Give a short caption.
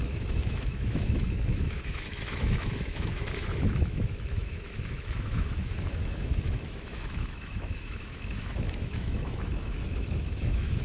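Wind buffeting the microphone of a riding bicycle, with the tyres rumbling over a rough concrete path.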